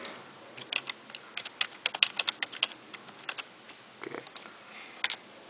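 Typing on a computer keyboard: a run of quick, irregular key clicks, densest for a few seconds after about half a second in, then a few scattered taps near the end.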